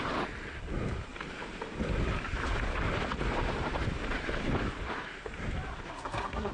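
Mountain bike descending a rough trail: a continuous rumble of tyres over the ground and wind on the camera microphone, with the bike rattling and many short knocks from roots and rocks.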